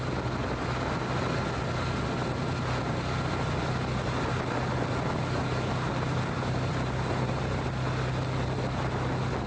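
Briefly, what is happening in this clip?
Honda CTX700N's 670 cc parallel-twin engine running steadily at highway cruising speed, about 70 mph, under a constant rush of wind and road noise on the bike-mounted action camera.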